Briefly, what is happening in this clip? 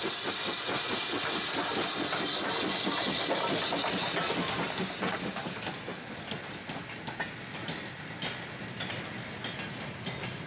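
British Railways Standard 9F 2-10-0 steam locomotive 92134 passing with a goods train.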